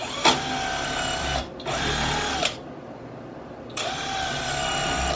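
Cordless drill driving wood screws into a 2x4 shelf frame in three runs, the first about a second and a half long, the motor's pitch dipping as each run ends. A sharp click about half a second in is the loudest moment.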